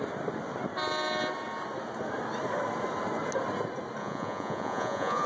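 A horn toots once, about half a second long, about a second in, over a steady background of outdoor noise.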